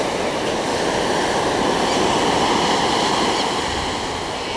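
Ocean surf breaking and washing up the beach, a steady rush that swells about halfway through and then eases off.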